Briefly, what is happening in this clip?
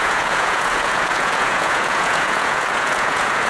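Audience applauding.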